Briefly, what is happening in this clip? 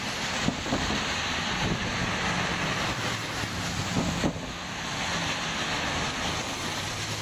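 Heavy rain falling steadily, with vehicles driving through the flooded intersection and their tyres hissing on the wet road.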